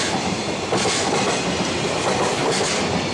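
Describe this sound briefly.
Long train of Koki container flat wagons rolling past at speed: a steady rumble with wheels clacking in a running rhythm over rail joints.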